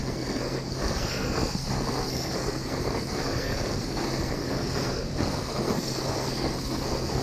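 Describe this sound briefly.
Heavy wind buffeting the microphone over rushing water and spray from water skis skimming at speed while towed.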